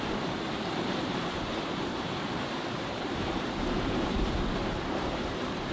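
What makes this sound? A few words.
ocean water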